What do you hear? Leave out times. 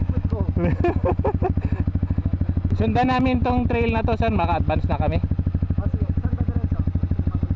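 Dirt bike engine idling steadily close by, an even low-pitched run of firing pulses that never changes speed, with people talking and laughing over it.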